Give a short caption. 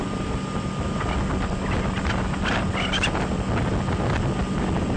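Motorboat engine running at speed with a steady low hum, mixed with rushing water from the churning wake and wind gusting on the microphone.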